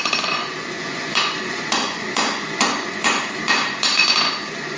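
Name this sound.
hammer on anvil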